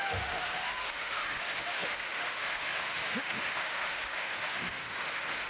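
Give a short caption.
Studio audience applauding steadily, with a few faint voices mixed in under the clapping.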